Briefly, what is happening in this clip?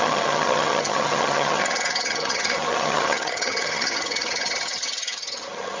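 Turning tool cutting a spinning Siberian elm and red epoxy resin blank on a wood lathe: a steady rough shearing of wood over the lathe motor's hum.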